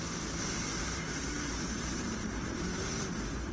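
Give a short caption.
Street stock dirt-track race car engine heard from inside the cockpit at racing speed, loud and continuous.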